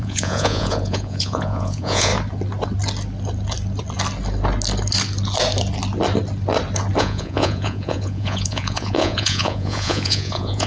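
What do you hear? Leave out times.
A person eating chicken biryani and raw cucumber by hand, close to the microphone: chewing with many irregular sharp crunches from bites of cucumber. A steady low hum runs underneath.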